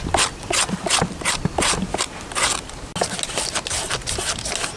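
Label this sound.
vegetable peeler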